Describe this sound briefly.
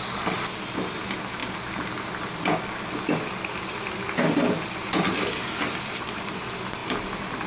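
Colocasia (taro root) slices shallow-frying in hot oil in a kadai, a steady sizzle. Several short knocks and scrapes of a metal slotted ladle against the pan as the fried slices are lifted out.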